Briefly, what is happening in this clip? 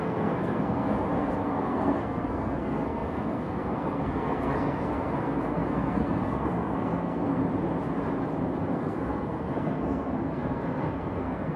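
Interior noise of a CAF-built metro train running, heard inside the carriage.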